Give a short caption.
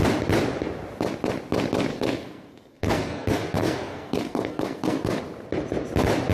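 Multi-shot fireworks cake firing.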